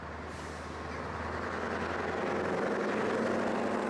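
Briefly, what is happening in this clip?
Scania 143 truck's V8 diesel engine pulling away and accelerating, its note rising and falling with the gear changes as it drives past.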